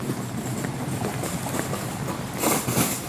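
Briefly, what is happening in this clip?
Steady rain falling on wet pavement.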